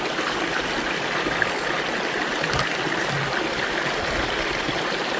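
Small rocky stream running, a steady rush of water.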